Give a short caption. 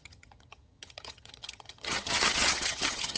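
Clear plastic parts bags full of building-brick pieces crinkling as they are handled and squeezed, in bursts with brief pauses between them.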